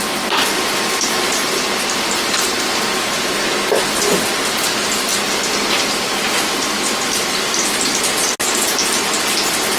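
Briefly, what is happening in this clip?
Schnitzel frying in hot fat in a pan: a steady sizzle, broken by a few short sharp clicks and knocks.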